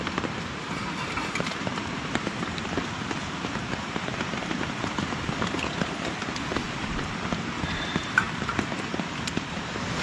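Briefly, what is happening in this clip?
Steady rain falling on the forest and a camp shelter, with scattered drips and small taps.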